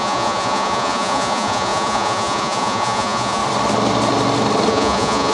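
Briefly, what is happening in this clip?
Milling machine running.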